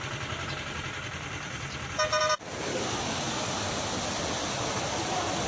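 A steady low rumble of road noise with a short vehicle horn honk a little over one and a half seconds in. After a sudden cut, a steady rush of floodwater pouring over a road.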